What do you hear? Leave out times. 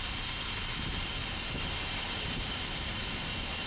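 Steady low rumble of a motor vehicle driving, with a faint steady whine.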